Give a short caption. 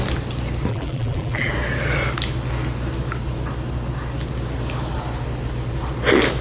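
Close-up eating sounds of a person eating bakso meatball soup: chewing, with short, irregular slurps and mouth noises as she sucks up rice vermicelli noodles.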